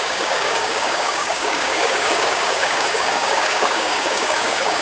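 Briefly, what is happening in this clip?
Shallow stream flowing, a steady rush of water.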